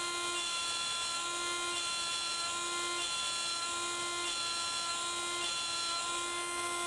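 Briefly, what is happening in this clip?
Small milling spindle running with a steady high whine as a fine end mill cuts into a Weller RT3 soldering iron tip.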